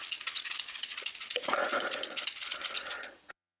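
Ball bearings rattling inside a small paint pot as it is shaken hard, to stir up paint and pigment settled in an unopened pot. A fast, even clicking rattle that stops suddenly a little after three seconds in.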